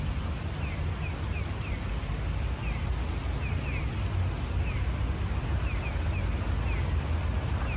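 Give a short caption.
Riverside ambience: a steady rush of shallow river water over a low rumble, with a small bird calling over and over in short, high chirps.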